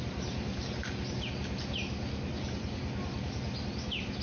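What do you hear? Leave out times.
Birds chirping, short falling chirps in two pairs, over a steady low rumble of background noise.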